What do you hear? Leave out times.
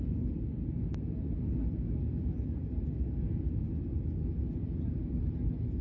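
Jet airliner's engines at takeoff power with the rumble of the wheels on the runway, heard from inside the cabin: a loud, steady low roar during the takeoff roll.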